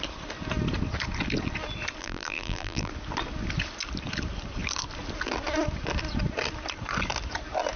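An insect buzzing, over many irregular sharp clicks and taps.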